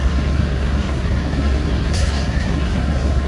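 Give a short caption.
Ford E150 van's engine idling steadily, a low hum picked up by the dash cam inside the cab.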